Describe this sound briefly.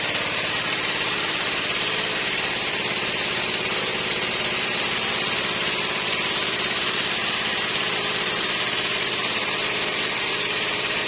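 Pressure washer running steadily: the motor and pump drone at an even pitch under the hiss of the high-pressure spray.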